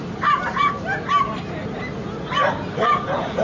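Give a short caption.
A small dog yapping: short, sharp, high-pitched barks in quick runs of several, over and over, with brief pauses between runs.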